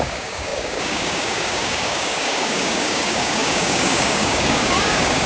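Sea surf breaking and washing up a sandy beach: a steady rush that fills out about half a second in and grows gradually louder.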